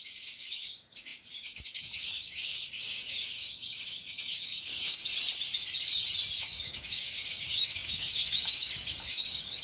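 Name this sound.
lovebird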